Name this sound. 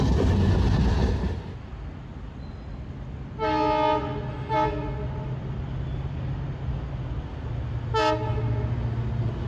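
train horn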